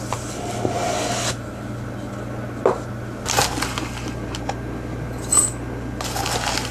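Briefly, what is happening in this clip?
Countertop handling of a cardboard tea canister and a glass teapot.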